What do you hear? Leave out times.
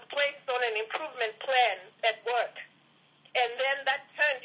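Speech only: a woman talking steadily, with a few short pauses.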